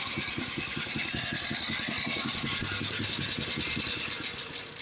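Small air-cooled petrol engine with a recoil starter running steadily with an even low beat, then cutting off suddenly at the very end.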